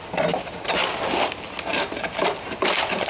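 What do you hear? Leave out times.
Bark being pried and scraped off a pine slab with a hand tool.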